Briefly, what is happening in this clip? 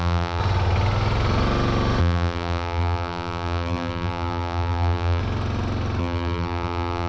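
Motorcycle engine running at low, steady revs while the bike is ridden slowly over a sandy beach track.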